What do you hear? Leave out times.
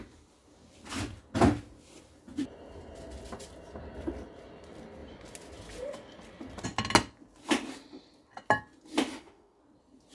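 Kitchen clatter during cooking: cupboard doors, dishes and utensils being handled and set down, a string of irregular knocks and clicks.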